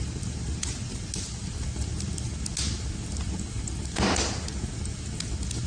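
Wood fire crackling in a fireplace: a low steady rumble of flames with scattered sharp crackles, a louder crack near the middle and one loud pop of a log about four seconds in.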